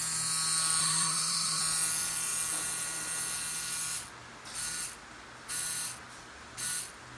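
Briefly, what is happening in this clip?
CNC Q5 Grenade short rotary tattoo pen running with a steady high buzz.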